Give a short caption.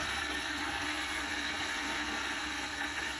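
Crushed rock pouring out of a dump truck's open tailgate onto pavement, a dense rattling clatter of stones over the truck's running engine.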